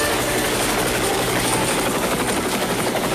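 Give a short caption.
Helicopter running close by: a loud, steady rotor beat with a thin high whine over it.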